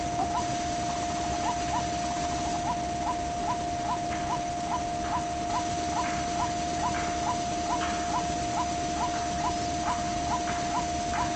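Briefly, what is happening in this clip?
White-breasted waterhen (kareo) calling.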